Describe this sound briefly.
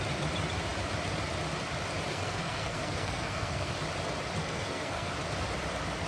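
OO gauge model train of coaches running past on the track: a steady running noise from the wheels on the rails and the locomotive's small electric motor.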